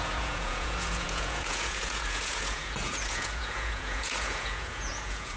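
Leaves rustling and stems snapping as leafy vine shoots are picked by hand, a string of short crackles with one sharper snap about four and a half seconds in.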